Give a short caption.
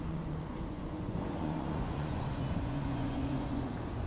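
A boat motor running steadily, its low hum shifting in pitch a few times, over a constant rush of water and air noise.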